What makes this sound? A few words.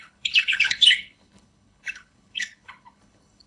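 budgerigar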